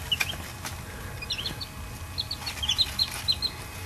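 About three-day-old Buff Orpington and Bantam chicks peeping: faint, short, high-pitched peeps in scattered clusters, several chicks at once near the end.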